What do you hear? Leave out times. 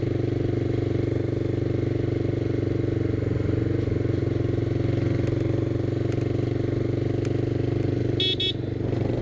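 Honda CB 300R's single-cylinder engine running steadily at road speed, heard from the rider's seat.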